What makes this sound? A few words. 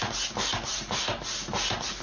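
air pump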